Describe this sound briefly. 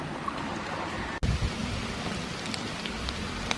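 Hot stir-fried minced snake meat sizzling in a blackened wok: a steady hiss with scattered small pops and crackles.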